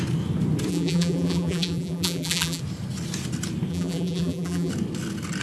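Scissors snipping through a paper gasket template, a run of short crisp cuts, over a steady low background hum.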